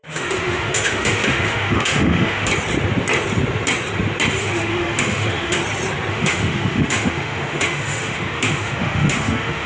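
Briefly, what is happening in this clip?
Metal spatulas chopping, tapping and scraping ice cream mix on a stainless-steel cold plate: rapid, irregular metal-on-metal clacks.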